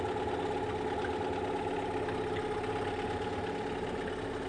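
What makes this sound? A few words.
outboard motor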